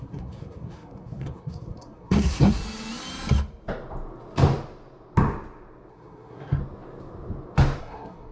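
Cordless drill-driver running with a wavering whine for about a second, backing a screw out of the vanity cabinet, followed by three sharp knocks as the cabinet is worked loose.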